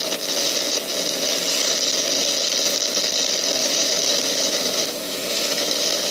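Steady wind noise, a thin even hiss that swells slightly in the middle.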